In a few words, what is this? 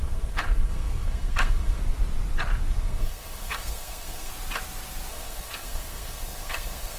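clock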